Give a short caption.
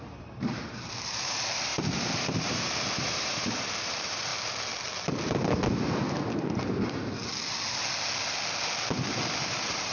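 Aerial fireworks display.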